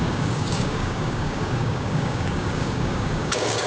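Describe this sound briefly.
A steady hum from an induction cooker under a steel pan of broth, with scattered clicks and stirring noises from wooden chopsticks in the pan.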